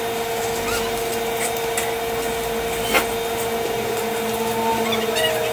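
Steady mid-pitched electrical hum from the repair bench's equipment, with a single sharp click about two and a half seconds in.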